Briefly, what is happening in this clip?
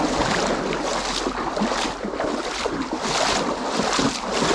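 Legs wading through a shallow muddy river, water splashing and sloshing with each stride at a steady walking pace.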